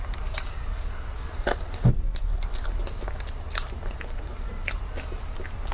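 Close-miked mouth sounds of someone eating soft mango cream sponge cake off a spoon: small wet clicks and smacks of chewing, with one louder low thump about one and a half seconds in.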